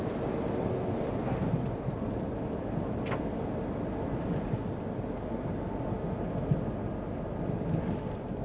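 Cab noise of a Hino tractor unit cruising on an expressway: a steady diesel engine drone and tyre and road noise, with one brief sharp tick about three and a half seconds in.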